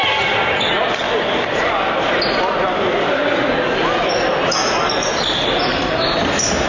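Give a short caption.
Basketball game sound in a gym: voices and crowd chatter echoing in the hall, with a basketball bouncing.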